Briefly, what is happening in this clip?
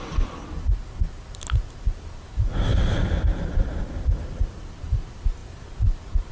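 A person's slow breathing.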